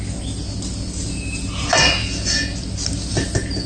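A small plastic bowl knocking once, sharply, against a stainless steel mixing bowl about halfway through as egg white is poured into icing sugar, with a few faint ticks later against an otherwise quiet room.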